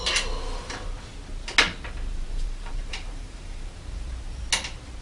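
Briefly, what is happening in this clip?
Scattered sharp clicks and clinks of metal hand tools and bike parts being handled, about five in all.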